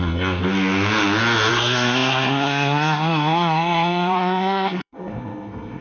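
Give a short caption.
Rally car engine revving hard through a hairpin, its note rising and wavering as it accelerates away.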